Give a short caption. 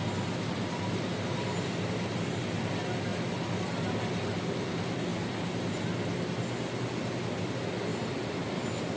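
Central-impression flexographic printing press running at production speed, about 198 metres a minute, printing a kraft paper web: a steady, even mechanical running noise of rollers and drives with a low hum underneath.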